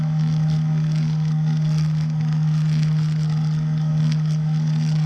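Small engine of a powered hang glider running steadily at constant power, a steady low drone with a higher hum over it, against a hiss of rushing air.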